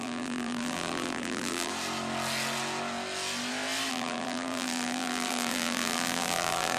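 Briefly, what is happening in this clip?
V8 Holden VB/VC Commodore doing a burnout: the engine is held at high revs, steady in pitch with short dips now and then, over the hiss of the spinning rear tyres.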